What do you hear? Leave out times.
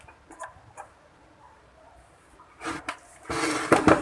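Plastic housing of a National Omega blender base being handled and turned over on a table: scattered knocks and clicks.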